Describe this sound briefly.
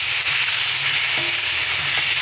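Fried potato chunks and a thick onion-tomato masala sizzling in hot oil in a metal kadai while a spatula stirs and scrapes the pan now and then.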